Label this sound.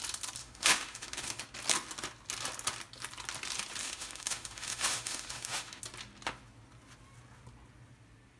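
plastic packaging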